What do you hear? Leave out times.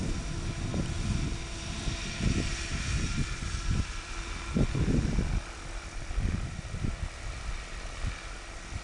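Radio-controlled aerobatic helicopter running and lifting off into a hover, its rotor and drive making a steady whine with several held tones. Loud, uneven wind buffeting on the microphone rumbles underneath and is the loudest sound.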